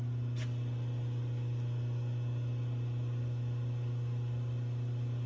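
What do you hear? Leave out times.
Roper Whitney CNC folding machine standing idle with its power on, giving a steady low electrical hum.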